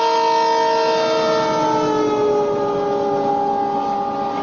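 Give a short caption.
Horn of a WDM-3D ALCO diesel locomotive.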